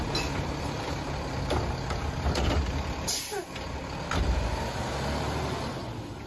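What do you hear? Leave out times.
Front-load garbage truck with a Curotto-Can cart arm working the curb: its diesel engine runs with a steady low rumble, broken by repeated short air-brake hisses and clanks as it stops, moves on and grabs carts.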